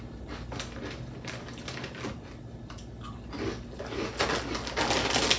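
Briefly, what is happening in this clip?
Crunching of pulled-pork-flavoured crisps being bitten and chewed, scattered sharp crunches.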